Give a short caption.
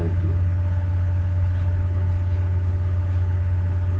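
Steady low electrical hum, mains hum picked up by the recording.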